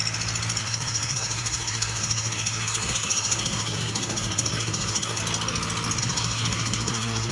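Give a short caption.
Motorboat engine running steadily under way, a loud, even low drone.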